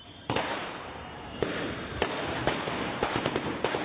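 Firecrackers going off: a rushing hiss starts about half a second in, with irregular sharp cracks over it that come thicker near the end.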